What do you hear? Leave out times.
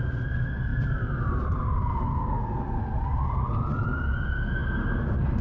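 Emergency-vehicle siren in a slow wail.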